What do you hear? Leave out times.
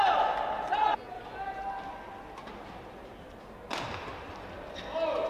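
Badminton rackets striking a shuttlecock in a doubles rally: sharp, isolated hits.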